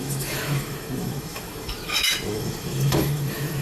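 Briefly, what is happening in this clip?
Dishes and cutlery being handled and set down on a table: scattered clicks and light knocks.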